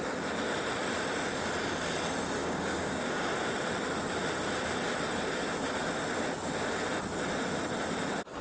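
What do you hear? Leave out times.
BRS canister gas stove burning with a steady hiss under an enamel percolator of water as it heats toward a boil.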